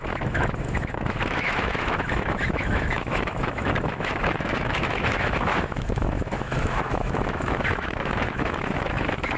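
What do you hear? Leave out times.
Strong typhoon wind buffeting the microphone: a loud, continuous rushing noise with a deep rumble underneath, rising and falling a little.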